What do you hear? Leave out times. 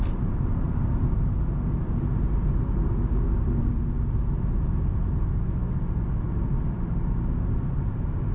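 Steady low rumble of a 2024 Mercedes-Benz C220d on the move, heard from inside the cabin: tyre, wind and engine noise from its four-cylinder diesel.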